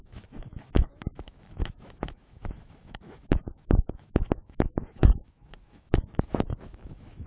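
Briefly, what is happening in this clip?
Irregular knocks, clicks and rubbing from a phone being handled and jostled, close on its microphone, some of them loud.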